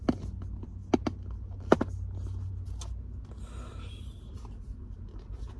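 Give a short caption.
Cardboard and paper packaging of an Apple Watch box being worked open by hand: scraping, rustling and tearing with scattered sharp clicks, over a low steady hum.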